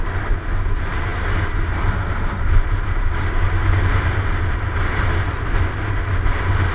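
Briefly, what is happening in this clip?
Wind buffeting a bicycle-mounted camera's microphone, with tyre rumble on asphalt as the bike rolls along a paved road, and a few knocks from bumps.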